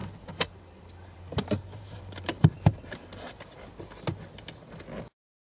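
Car interior trim and door-frame seal being handled by hand: a series of sharp plastic clicks and knocks, several close together near the middle. The sound cuts off abruptly a little after five seconds in.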